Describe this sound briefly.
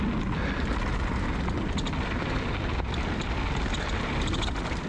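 Wind buffeting the camera microphone and a mountain bike's tyres rolling fast over a rough dirt trail, a dense steady rush broken by a few brief lulls.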